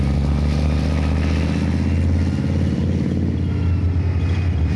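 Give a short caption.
Leopard 1 main battle tanks driving across a field: the V10 diesel engine drones and revs up and down.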